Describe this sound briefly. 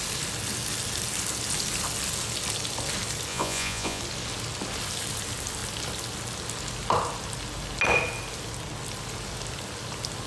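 Chopped meat and onions sizzling and frying in a nonstick pan while being stirred with a wooden spatula.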